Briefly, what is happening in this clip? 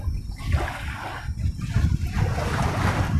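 River water trickling and splashing at the bank in irregular surges.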